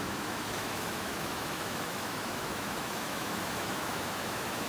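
Steady rush of flowing river water, an even hiss with no rise or fall.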